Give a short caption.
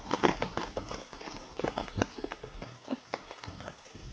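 Footsteps crunching and scuffing down a wet stepped trail, in an uneven run of taps, with raindrops tapping on an umbrella close by.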